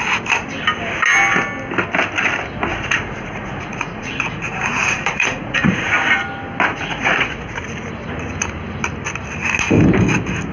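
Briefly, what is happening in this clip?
Small irregular clicks and taps of hands fitting paper shims and the voice coil into the magnet gap of a 15-inch speaker, so that the coil sits centred.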